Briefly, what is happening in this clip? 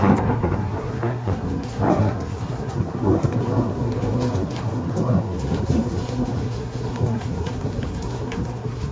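Rain falling with rolling thunder.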